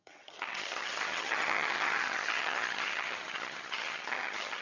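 Audience applause breaking out suddenly just after the start out of near silence, then continuing as a dense, steady clapping.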